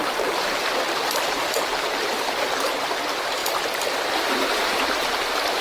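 Shallow rocky creek running steadily over stones, a continuous babbling rush of water.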